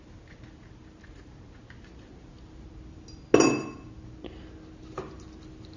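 A paintbrush knocking against a glass water jar, a single sharp ringing clink about three and a half seconds in, followed by two softer taps about a second and a second and a half later. Before it, only faint soft ticks.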